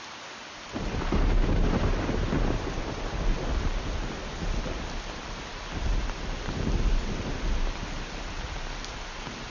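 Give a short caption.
Heavy rain falling steadily.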